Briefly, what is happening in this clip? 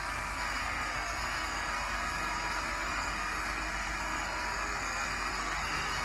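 Diesel engine of a SHANTUI L55-B5 wheel loader running as the machine moves on a lowboy trailer.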